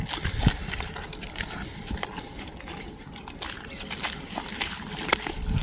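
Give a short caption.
Footsteps and dogs' paws crunching and clicking on a rocky, gravelly trail.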